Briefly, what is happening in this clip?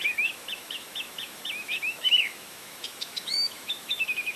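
Birds chirping and calling in quick runs of high notes and short trills, with brief pauses between, over a faint steady hiss.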